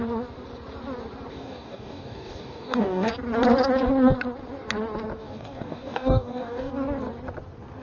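Honey bees buzzing from an opened hive: a strong, populous winter colony, with single bees flying close past and their hums rising and falling in pitch. A few sharp clicks sound through it, the loudest about six seconds in.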